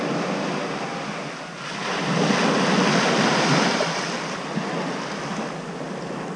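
Small waves washing onto a sandy beach, one surge swelling about one and a half seconds in and fading again, with some wind on the microphone.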